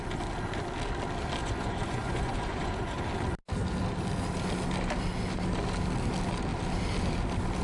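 Steady wind and road noise of a bicycle rolling on asphalt, picked up by a camera riding on the bike. It cuts out for an instant just under three and a half seconds in, and there is one sharp click about four and a half seconds in.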